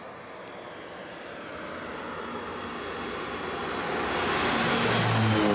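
Crop-duster airplane flying in low and passing overhead while spraying: its engine and propeller noise grows steadily louder, then falls in pitch as the plane goes over. The sound cuts off suddenly near the end.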